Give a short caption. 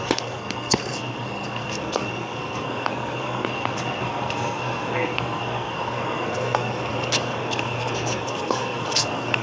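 Tennis rally.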